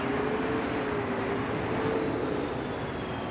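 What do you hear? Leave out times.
Road traffic driving past: steady tyre and engine noise from cars.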